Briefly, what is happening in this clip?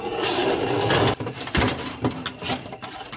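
Electrical cable and a fish tape being pulled through a hole in a travel trailer's wall.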